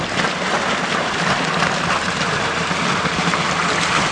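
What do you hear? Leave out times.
Steady splashing of a water spout pouring into a pond, a constant even rush.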